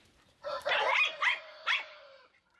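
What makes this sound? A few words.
dog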